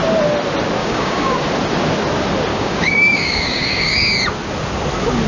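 Steady rushing of whitewater around a round river-rapids raft. About halfway through, a high-pitched held tone sounds for about a second and a half.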